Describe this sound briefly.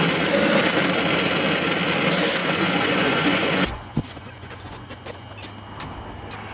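Drill press boring a 40 mm Forstner bit through a softwood board.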